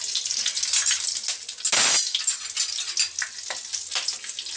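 Whole spices and green chillies frying in hot oil in a kadhai: a steady sizzle with fine crackling. A louder sudden burst comes about one and a half seconds in.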